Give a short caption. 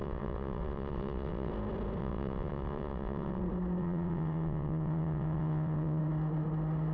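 Motorcycle engine running steadily while riding, its pitch easing up briefly.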